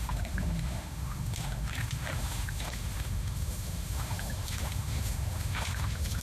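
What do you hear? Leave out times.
Shallow muddy water in a rice paddy sloshing and splashing in short, irregular strokes as a person wades and gropes by hand for fish, over a steady low rumble.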